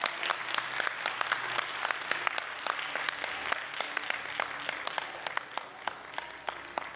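Audience applauding, the separate claps distinct, thinning out and dying away near the end.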